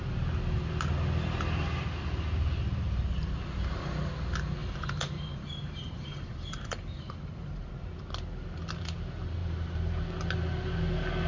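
A puppy gnawing on a duck bone: irregular sharp clicks and cracks of teeth on bone, over a low steady rumble.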